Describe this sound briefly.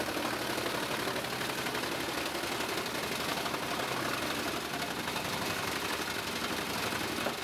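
Heizohack wood chipper running and chipping logs: a steady, loud machine noise with a few sharper knocks as wood is fed through and chips are blown out of the chute.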